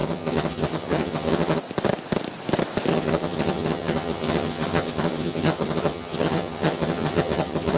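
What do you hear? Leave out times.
Fireworks fired from ground batteries, sending up comets in quick succession: a dense, unbroken string of launch bangs and pops.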